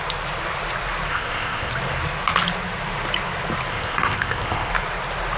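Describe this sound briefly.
Metal spoon stirring chicken pieces in a liquid marinade in a bowl: scattered clicks and light knocks of the spoon against the bowl and wet sloshing of the sauce.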